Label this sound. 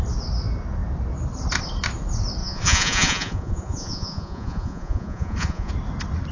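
songbird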